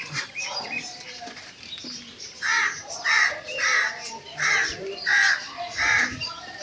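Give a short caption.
A crow cawing.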